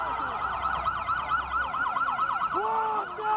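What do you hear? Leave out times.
Police vehicle sirens in a fast, continuous warbling yelp, several overlapping as the convoy leaves.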